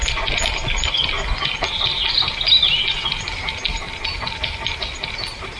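A dog's paws stepping along a dirt forest path, heard close up from a camera mounted on its head, with a low rumble of movement that grows quieter toward the end. A bird calls briefly in the middle.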